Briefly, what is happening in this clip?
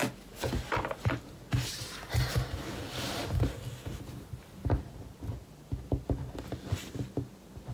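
Desk work with paper and a pen: cards being handled and slid across a wooden desk, with scattered taps, knocks and rustles.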